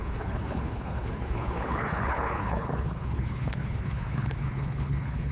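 Steady low car rumble heard from inside the cabin, with a brief swell of hiss about one and a half seconds in and a faint click about three and a half seconds in.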